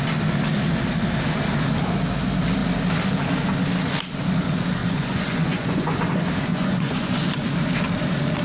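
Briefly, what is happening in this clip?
A steady low mechanical hum, with a few light clicks and knocks over it.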